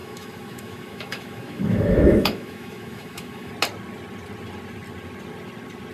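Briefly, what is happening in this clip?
Metal kitchen utensils clinking now and then against dishes, about ten short sharp clicks spread out over a steady low hum.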